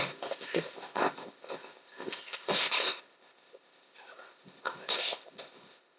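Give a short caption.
Irregular knocks and clinks of glass panes and thin wooden strips being handled and set into a wooden window sash.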